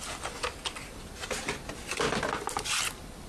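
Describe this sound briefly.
Unpacking sounds: black packing caps rustled and pulled off a WD My Cloud drive enclosure.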